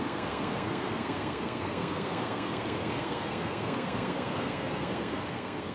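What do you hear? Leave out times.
Steady rush of a rocky mountain creek's shallow rapids.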